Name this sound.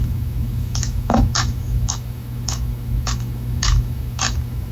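toy figures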